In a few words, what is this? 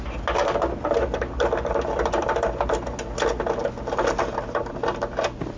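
screwdriver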